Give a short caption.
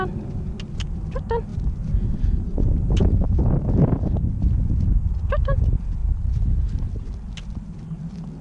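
A pony moving on a lunge circle on grass, its hoofbeats on the turf heard as scattered soft thuds, under loud low rumbling noise from the handler's head-mounted camera.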